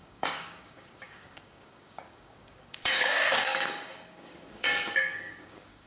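Hammer blows on a socket used as a drift, knocking the old front wheel bearing out of the steering knuckle. The sharp metal strikes ring, spaced a second or more apart, and a longer metallic clatter comes about halfway through.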